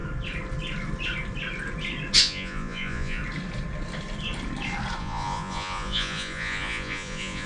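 Water poured from a kettle in a thin stream into a glass jar packed with tomatoes, a quiet trickle and gurgle: the jars are being filled for marinating. There is a single sharp clink about two seconds in.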